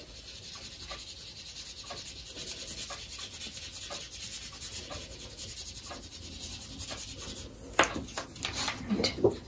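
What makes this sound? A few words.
crayon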